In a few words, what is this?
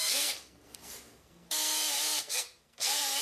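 drill press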